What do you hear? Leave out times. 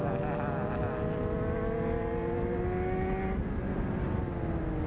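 Yamaha 600 cc inline-four motorcycle engine heard from the rider's seat, with wind noise on the microphone.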